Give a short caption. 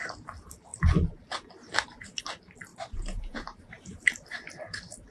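Close-miked eating: a person chewing and lip-smacking mouthfuls of rice eaten by hand, a rapid, irregular run of wet mouth clicks with a few soft low thumps here and there.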